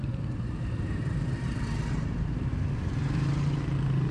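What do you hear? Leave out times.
Busy street traffic.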